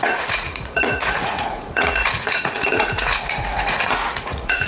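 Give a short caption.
Ice cubes clinking, picked by hand from a bowl and dropped one at a time into a glass: many sharp, irregular clinks.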